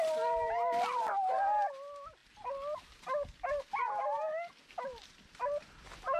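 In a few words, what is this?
dog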